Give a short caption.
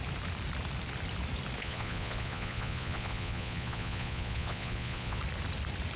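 Steady rain falling on a river's surface: a dense, even patter of small drops with a low rumble underneath.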